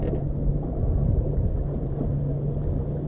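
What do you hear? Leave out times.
Wind buffeting the microphone on an open boat deck, a heavy low rumble.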